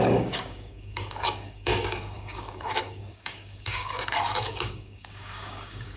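A metal spoon scraping through thick cornmeal porridge and clicking against a glass bowl. The sound is loudest at the start, with a few sharp clicks spread through.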